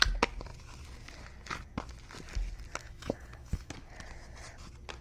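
Bead-filled floam-style slime being stretched and squished by hand, giving scattered soft clicks and crackles.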